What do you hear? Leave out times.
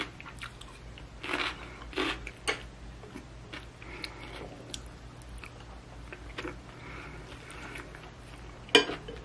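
Close-up eating sounds: chewing and soft crunching of a cabbage-and-bacon rice bowl, with a few sharper clicks of a spoon on the ceramic plate.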